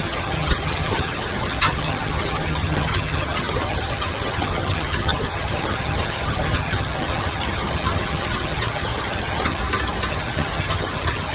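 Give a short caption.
Steady rain falling on leaves and a stone ledge.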